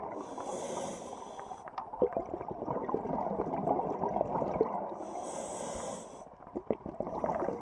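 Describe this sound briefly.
Scuba diver breathing through a regulator underwater: a short hiss on each inhale.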